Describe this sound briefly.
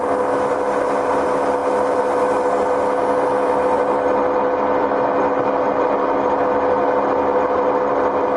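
Metal lathe running steadily in a high gear, its gear train giving a steady whine, while a cutting tool turns a polyurethane bushing.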